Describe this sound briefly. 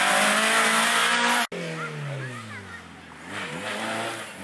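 Rally car engines revving hard as several cars, one after another, brake and accelerate through a corner, the engine pitch sweeping down and climbing again with each gear change.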